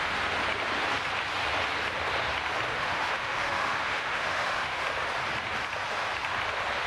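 H0-scale model passenger train rolling past at speed: a steady rolling noise of the coaches' metal wheels on the rails.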